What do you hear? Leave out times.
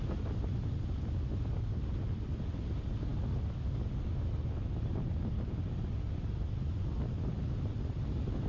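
Wind buffeting the microphone on a moving motorboat, a loud, steady low rumble.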